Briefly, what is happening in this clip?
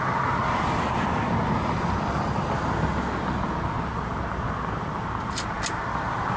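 Road traffic.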